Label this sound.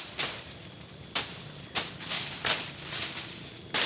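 digging tool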